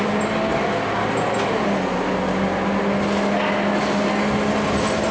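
Scania K230UB bus's rear-mounted nine-litre five-cylinder diesel engine heard from inside the passenger cabin as the bus drives along: a steady drone whose pitch dips briefly about one and a half seconds in, then rises gently.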